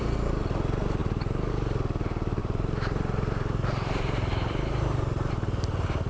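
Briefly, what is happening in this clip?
Motorcycle engine running steadily at low speed up a rough, rocky dirt track, with a few sharp knocks and clatter from stones and the bike jolting over the ruts.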